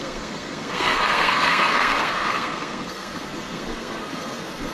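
Steady rush of flowing river water, with a louder rushing hiss for about two seconds starting about a second in.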